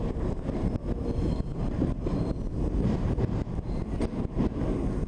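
R32 subway train running through a tunnel: a steady, loud low rumble of wheels on rail with a rapid, uneven clatter of clicks.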